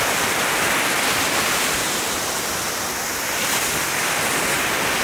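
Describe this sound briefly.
Small sea waves breaking and washing up a sandy beach.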